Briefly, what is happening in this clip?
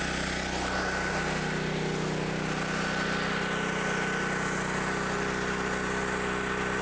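A low steady hum with a few sharp knocks.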